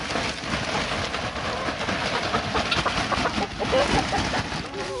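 Wood-shaving bedding pouring and scattering out of a rustling plastic sack onto a coop floor: a dense, crackly rustle that stops just before the end.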